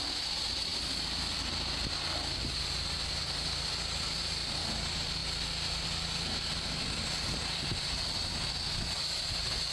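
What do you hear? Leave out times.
Mobile hot water pressure washer, a two-gun 3000 PSI unit, running steadily while two wands blast water onto pavement: a continuous high spray hiss over the machine's low drone.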